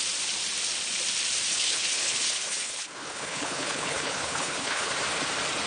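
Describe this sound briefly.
Waterfall.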